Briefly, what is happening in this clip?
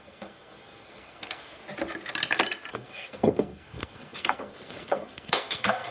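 Metal drawer slide clinking and a wooden drawer box knocking against the workbench as they are handled: a quiet start.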